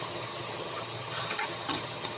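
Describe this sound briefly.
Plastic intake manifold and its hoses being handled and fitted back onto a Genesis G70 engine.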